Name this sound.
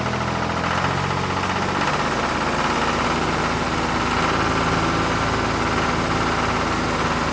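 tractor engine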